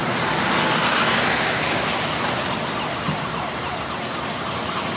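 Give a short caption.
Street traffic noise.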